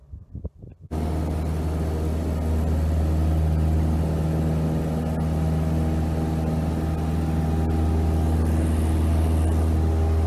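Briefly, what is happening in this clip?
Cessna 172K Skyhawk's four-cylinder engine and propeller at takeoff power, heard from inside the cabin.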